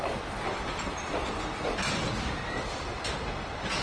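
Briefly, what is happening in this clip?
Train wheels clattering over rail joints and points.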